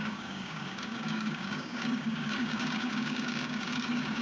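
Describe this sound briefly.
Anycubic Kossel delta 3D printer, fitted with linear rails, running a print: a steady mechanical whir from its motors, with tones that shift in strength as the carriages move, and faint ticks.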